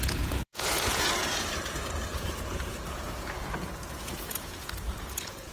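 Steady rushing hiss of wind and movement noise on a phone microphone while moving along a paved path, with faint scattered crackles. The sound drops out completely for a moment just under a second in, then fades slowly.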